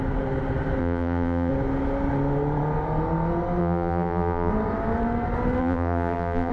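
Kawasaki Ninja ZX-10R inline-four engine pulling hard in second gear, its revs climbing steadily as the bike accelerates, with wind rush on the helmet-mounted microphone. Echoing inside a tunnel.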